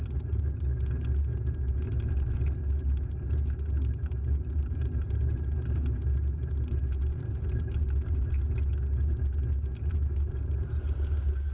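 Steady loud low rumble of wind and running noise on a handlebar-mounted camera moving along a road, with no change in pitch.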